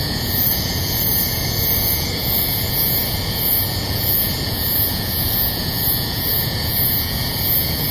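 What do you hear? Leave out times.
Night insects chirping in an even, repeating high-pitched rhythm over a steady hiss of microphone noise.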